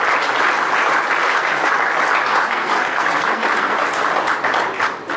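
Audience applauding, a dense steady clapping that thins out and fades near the end.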